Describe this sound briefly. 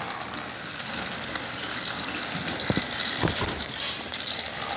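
Battery-powered toy train running along plastic track, its small motor whirring and wheels clattering, with several sharp plastic knocks and clacks.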